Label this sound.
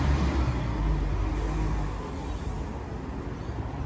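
bus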